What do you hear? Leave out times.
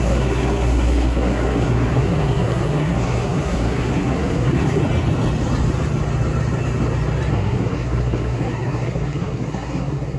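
Metra double-deck commuter train passing close, its diesel locomotive's engine running with a low steady drone over the rumble of wheels on rail.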